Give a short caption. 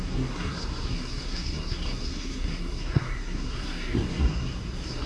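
Birds and insects.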